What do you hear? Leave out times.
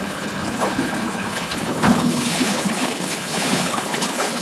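Tap water running into a steel sink while boiled noodles are rinsed and rubbed by hand in a metal strainer.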